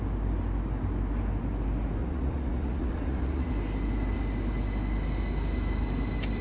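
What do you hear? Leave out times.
Northern passenger train arriving at a station platform: a steady low rumble of the approaching train.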